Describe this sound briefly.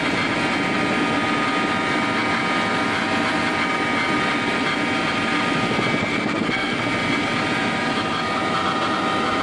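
Helicopter in flight heard from inside the cabin: the engine and rotors make a loud, steady drone with steady whining tones running over it.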